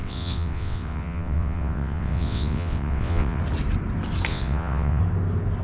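A bird chirping a short call about every two seconds, over a steady low hum, with small clicks and rustles from insulated wire leads being handled.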